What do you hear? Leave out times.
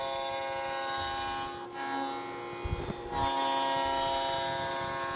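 Table saw cutting a 3/4-inch-wide, 3/8-inch-deep dado across a plywood panel: a steady motor whine with the hiss of the cut.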